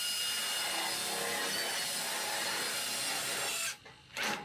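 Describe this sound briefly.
Cordless 14.4 V drill driving a screw into a steel support frame.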